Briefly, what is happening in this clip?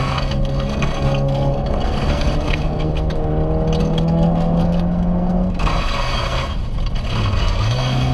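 Rally car engine driven hard on a gravel stage, heard from inside the cabin: the engine note climbs through the revs and drops sharply several times at gear changes and lifts for corners. Gravel hiss from the tyres and stones rattling against the underside run beneath it.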